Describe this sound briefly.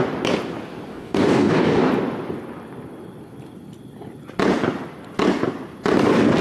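A 24-shot consumer fireworks cake firing in quick succession. Each shot launches and bursts into a trail of glittering crackle.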